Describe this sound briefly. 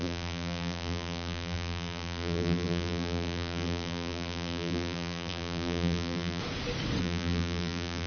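Heavy rain pouring steadily onto paving.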